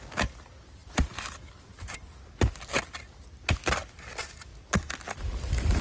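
Steel blade of a small spade chopping into stony, gravelly soil: five sharp strikes spaced about a second apart, with smaller scrapes of grit between them.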